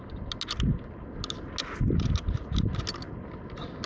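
Rifle action being reloaded by hand: a string of sharp metallic clicks and rattles from the bolt and cartridges, with a few dull low knocks in between.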